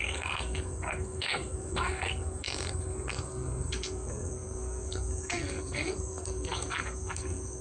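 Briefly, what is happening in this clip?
Budgerigar chattering at its reflection in a mirror: an irregular run of short chirps and clicks.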